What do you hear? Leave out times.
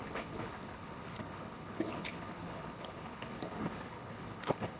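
A screwdriver and small metal mounting hardware being handled at a CPU cooler's heatsink: faint, scattered clicks and light taps.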